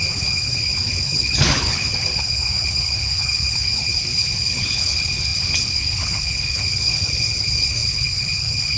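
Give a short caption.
A steady high insect drone of cicadas or crickets runs throughout over a low rumble. A handful of short, sharp squeaks or clicks are scattered through it.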